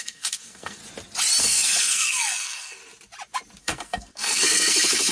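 Cordless drill: a short run that winds down with a falling whine, a few handling clicks, then the drill running steadily with a fast rhythmic rattle as it bores into the hard plastic of the console.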